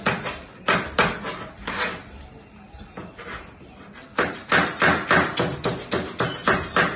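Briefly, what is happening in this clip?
Kitchen knife chopping vegetables on a cutting board.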